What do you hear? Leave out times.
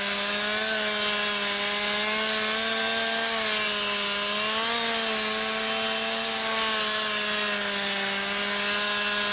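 Two-stroke chainsaw revving up in short bursts and dropping back to idle several times.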